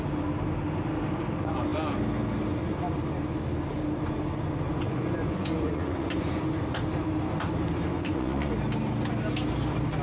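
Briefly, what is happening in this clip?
Mercedes-Benz Citaro C2 hybrid Euro 6 city bus standing at a stop with its diesel engine idling, a steady hum.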